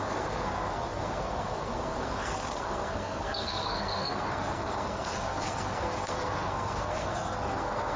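Eurasian otters feeding on fish: a few faint crunching clicks over a steady background hiss, with a brief high chirp about three and a half seconds in.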